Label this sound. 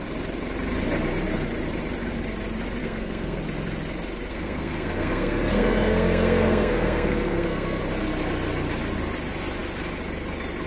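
forklift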